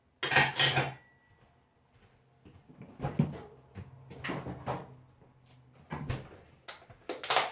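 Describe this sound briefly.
Kitchen clatter: metal pots, lids and utensils knocking and clanking in a series of separate, ringing strikes.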